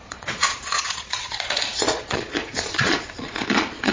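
Close-up biting and chewing of orange tanghulu: the hard sugar-candy shell, dipped thick, cracks and crunches over the peeled mandarin segments in many quick sharp crackles.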